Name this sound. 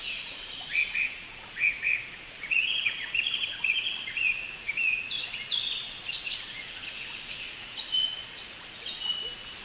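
songbird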